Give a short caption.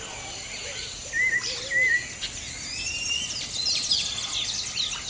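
A chorus of several wild birds calling and singing: many short chirps and quick whistled notes, with a series of low, arched notes repeating underneath. A steady high-pitched tone runs throughout.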